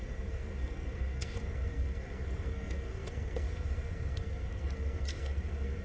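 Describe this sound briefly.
Car engine idling steadily, heard from inside the cabin as a low, even rumble with a faint hum, with a few light clicks.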